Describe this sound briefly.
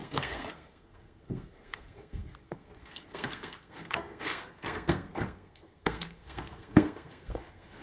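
Cardboard box being opened by hand: irregular rustling, scraping and knocking as the tape on the top is pulled and the flaps are opened.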